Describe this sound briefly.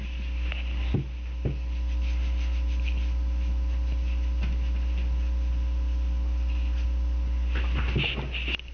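Steady low electrical hum from the recording, broken by scattered soft knocks and brief rustles as cats scuffle among pillows.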